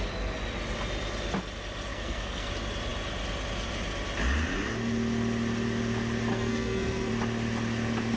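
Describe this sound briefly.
Car crusher's engine and hydraulic press running steadily as the crushing lid presses down on a stack of cars, with a high whine over the engine.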